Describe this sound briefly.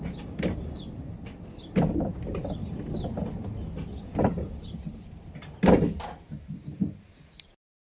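Narrow-gauge train rolling slowly along the track: a low wheel rumble with four loud clanks and some smaller clicks as it creeps forward.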